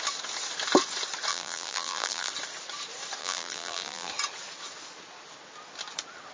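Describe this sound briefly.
Cooking sounds: utensils stirring, clinking and scraping in a pot, with irregular clicks and knocks over a faint hiss.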